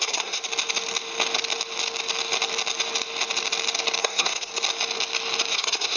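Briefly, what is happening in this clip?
Shielded metal arc (stick) welding with a 7018 electrode on steel, laying a fillet weld: the arc makes a steady, dense crackle.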